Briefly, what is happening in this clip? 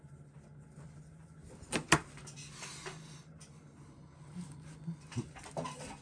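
Scattered light clicks and taps of a watch case and small tools being handled on a workbench mat.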